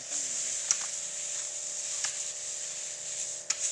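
Battery-powered Robot knapsack sprayer running, its electric pump giving a steady hum while the lance sprays, with a few light clicks.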